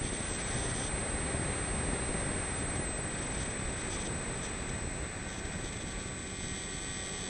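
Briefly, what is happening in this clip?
A model aircraft's motor and propeller running in flight, heard from a camera mounted on the plane: a steady high whine over heavy wind rush on the microphone.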